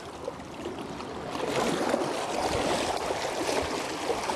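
River water rushing and lapping against rocky shoreline boulders, a steady wash of noise that swells slightly about two seconds in.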